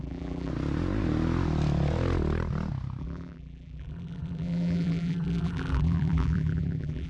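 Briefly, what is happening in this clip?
Youth dirt bike engines revving up and down as one bike after another rides past. The engine pitch rises and falls over and over, and the sound swells as each bike comes close.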